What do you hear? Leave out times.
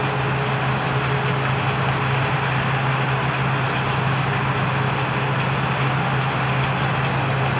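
New Holland CX820 combine harvester running steadily as it cuts wheat: an even engine and threshing drone with a strong low hum.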